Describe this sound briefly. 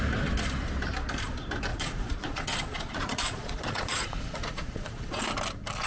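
Coins clinking in a vending machine's change-return cup as fingers gather them out.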